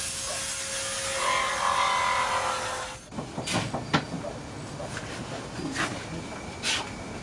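Hitachi rotary tool running at full speed with a steady high whine while cutting, cutting off abruptly about two and a half seconds in. Then a sanding block scrapes by hand across the camper's ceiling panel, with irregular sharp knocks and clicks.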